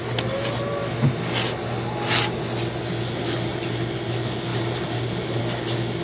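Steady low machine hum, with a few short rustling scrapes in the first couple of seconds.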